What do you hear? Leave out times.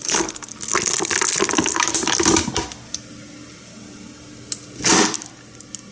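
Plastic membrane of a toy air vortex cannon crinkling and crackling as it is handled and pulled back.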